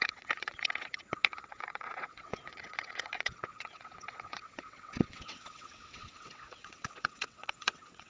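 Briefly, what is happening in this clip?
Scattered clicks, clinks and knocks of hand tools and engine parts being handled on a car engine, over a steady high-pitched background hum.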